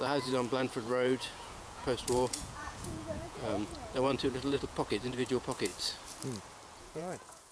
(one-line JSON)
{"title": "Efford Walk Two: More Little America - More Little America", "date": "2010-10-04 10:17:00", "latitude": "50.39", "longitude": "-4.10", "timezone": "Europe/London"}